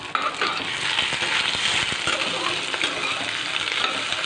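Sliced onions and whole spices sizzling in hot oil in a metal pot, with scattered clinks of a spoon stirring against the pot. The sizzle gets louder about a third of a second in.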